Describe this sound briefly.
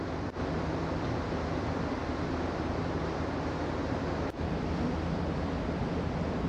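Steady low drone of the Pan Star Dream ferry's engines under a rush of wind and water noise.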